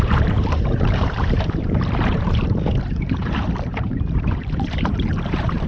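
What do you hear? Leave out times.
A sea kayak being paddled.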